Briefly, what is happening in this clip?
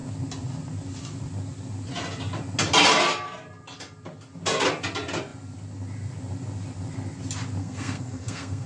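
Paratha cooking on an iron tawa: a steady low hum runs under scattered light clicks and crackles.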